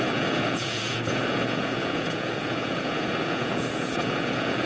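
Steady static hiss from a 1968 Panasonic RE-6518 transistor radio's speaker as the dial is tuned between stations, with a few faint crackles.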